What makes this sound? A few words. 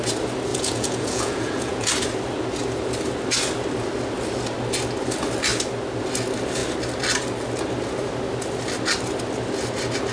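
sandpaper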